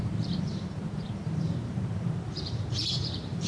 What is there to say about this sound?
Day ambient in countryside in Mediterranean Spain,
Sound hunter from Valencia, Spain
ambiance, ambience, ambient, birds, chicharras, countryside, crickets, field-recording, fire-crackers, mediterranean, nature, pines, summer, trees, wind, windy